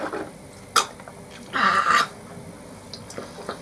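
Drinking through a straw from a small juice box: a sharp click about a second in, then a short, noisy slurp through the straw about two seconds in.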